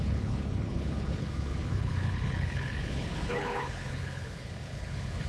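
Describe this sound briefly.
Road traffic on a wet road: motorcycles, cars and a bus passing with a steady engine rumble and tyre hiss.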